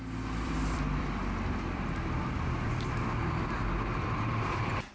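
City bus driving close past, its engine running steadily with most of the sound low; it cuts off abruptly about five seconds in.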